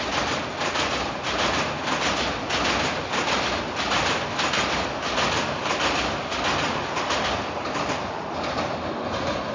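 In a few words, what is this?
train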